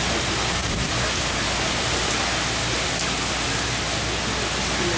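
Hurricane wind and heavy driving rain, a steady unbroken noise.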